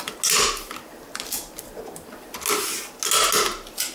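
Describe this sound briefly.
Tape being pulled from a tape dispenser, cut off and pressed down onto paper over a glass cutting board: a series of about seven short rasping strokes with pauses between.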